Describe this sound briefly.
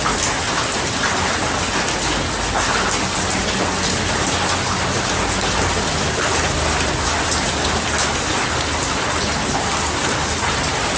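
Steady rain falling, with many small drop ticks.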